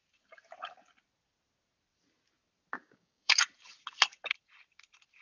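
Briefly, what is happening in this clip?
Glass and steel bar tools knocking and clinking as a tequila bottle and a steel jigger are set down beside an ice-filled shaker glass, with crackling ticks of ice. A few faint clicks come first.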